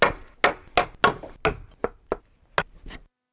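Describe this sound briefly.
Hand tools working green wood: short runs of sharp knocks and taps on wood, with rasping and rubbing scrapes between them.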